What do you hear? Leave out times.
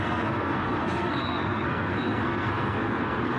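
Freight train of tank cars and covered hoppers rolling past at steady speed: a continuous, even noise of steel wheels on rail.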